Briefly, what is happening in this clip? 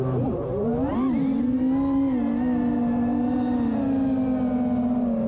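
FPV freestyle quadcopter's brushless motors and propellers whining, the pitch constantly rising and falling as the throttle is worked through the manoeuvres.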